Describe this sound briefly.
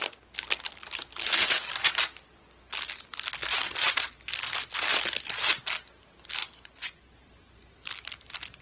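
Crinkly cat play mat rustling and crinkling in irregular bursts as a cat paws, scrabbles and bites at it.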